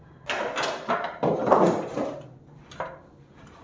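Aluminium stepladder being handled and moved, scraping and knocking for about two seconds, then a single click about three seconds in.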